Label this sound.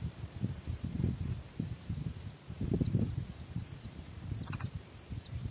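bird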